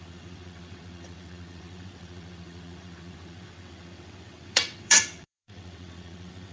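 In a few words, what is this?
hum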